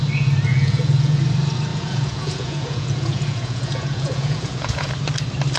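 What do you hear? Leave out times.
Engine flush liquid poured from a small plastic bottle into an engine's oil filler neck, with a soft glugging trickle over a steady low hum.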